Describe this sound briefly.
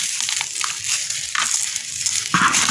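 A ball of dry sand and cement being crumbled between the fingers, its grains falling onto a plastic sheet: a dense, steady crackling hiss of fine grit.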